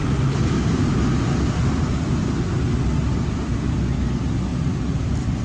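Wind buffeting the microphone: a steady low rumble with hiss, no distinct events.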